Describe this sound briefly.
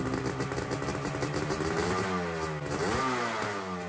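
Yamaha RD350's two-stroke twin idling through its original expansion chambers.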